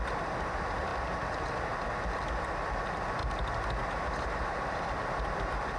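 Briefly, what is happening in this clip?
Computer keyboard keys tapped in irregular short runs, over a steady background hiss with a faint, steady high-pitched tone.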